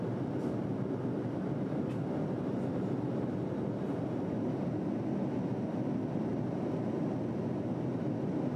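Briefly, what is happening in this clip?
Steady airflow and engine rumble heard inside a Boeing 787 at cruise altitude, an even, unbroken noise with no changes.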